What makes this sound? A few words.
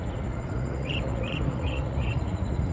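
jet airliner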